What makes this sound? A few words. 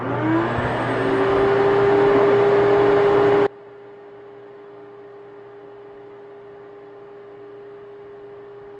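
vacuum cleaner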